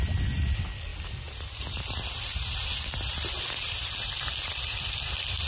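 Meat sizzling on a hot soapstone griddle plate: a dense hiss of fine crackles that grows louder about two seconds in, over a low rumble.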